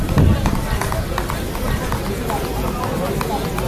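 Voices of people talking in the background, not made out as words, with footsteps as the holder of a hand-held phone walks. A low rumble on the microphone about half a second in is the loudest moment.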